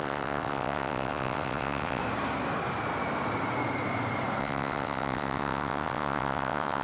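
Boeing 737's jet engines on approach to land, heard from the ground as a steady rushing drone. A high whine in it slides slowly down in pitch from about a second in.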